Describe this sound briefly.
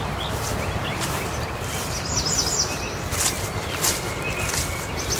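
Footsteps swishing through grass and brush.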